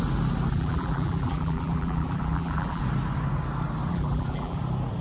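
Street traffic: a steady low engine hum that slowly fades.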